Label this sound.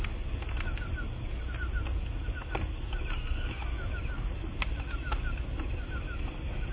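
bird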